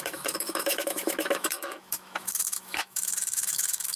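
A table knife cuts avocado and scrapes it across toast on a ceramic plate, with a run of quick clicks and scrapes and one sharper knock of the blade about three seconds in. A finer, faster grating fills much of the second half.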